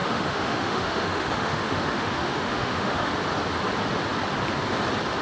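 Steady, loud rush of flowing river water.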